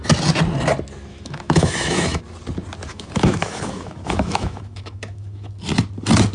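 Cardboard shipping box being cut and torn open: packing tape and cardboard tearing and scraping in rough bursts, with a sharp knock about halfway through and a few more near the end.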